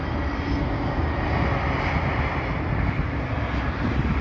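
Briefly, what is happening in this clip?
Jet airliner's engines at takeoff power.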